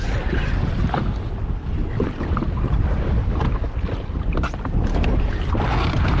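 Wind buffeting the microphone and water sloshing against the hull of a drifting offshore fishing boat, a steady rumbling noise with a few faint knocks.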